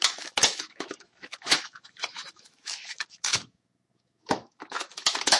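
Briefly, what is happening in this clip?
Packaging on a box of trading cards being torn open and crinkled: a run of irregular sharp crackles and rips.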